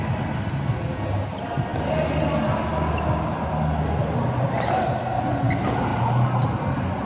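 Badminton rally: several sharp racket strikes on the shuttlecock, spaced a second or more apart, echoing in a large sports hall, over a steady background of voices from the other courts.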